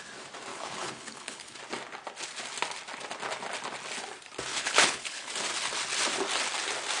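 Packaging crumpling and rustling as items are lifted out of a cardboard box and unwrapped, with many small crackles and a louder crinkle about four and a half seconds in.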